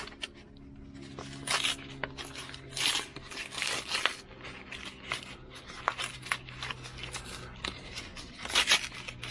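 Thin brown paper packaging being torn open and crinkled by hand, in irregular rips and rustles, the loudest about eight seconds in. A faint steady low hum runs underneath.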